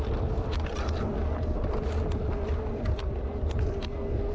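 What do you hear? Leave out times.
A motor vehicle's engine running at a steady, slightly wavering pitch, with heavy wind rushing over the microphone.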